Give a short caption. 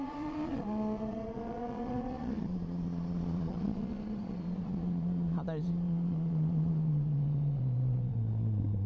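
Motorcycle engine running on a bare exhaust pipe with the muffler removed, revving hard as the bike pulls away.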